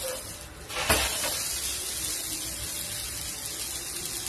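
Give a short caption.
Dosa sizzling on a hot iron pan.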